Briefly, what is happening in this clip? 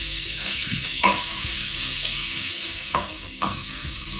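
Chopped onion sizzling in hot butter and oil in a kadai, stirred with a wooden spatula that knocks against the pan a few times. The sizzle slowly fades as the onion takes up the heat.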